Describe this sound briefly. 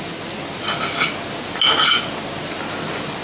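Metal fork clinking and scraping against a ceramic dinner plate.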